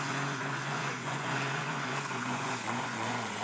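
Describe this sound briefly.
Diesel semi-truck engine at full throttle under heavy load, pulling a weight sled, with a high turbo whine over the engine note.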